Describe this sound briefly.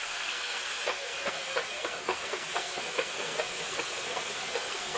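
Steam traction engines hissing steam.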